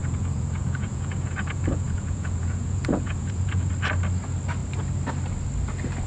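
Small clicks and rustles as fireworks fuse is handled and knotted at a wooden mortar rack, the sharpest about two and a half and three and a half seconds in. Under them run a steady high-pitched insect drone and a low steady hum.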